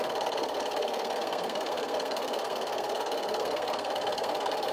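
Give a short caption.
A film projector running, a steady mechanical whir and rattle that does not change.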